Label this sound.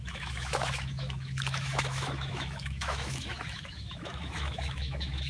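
footsteps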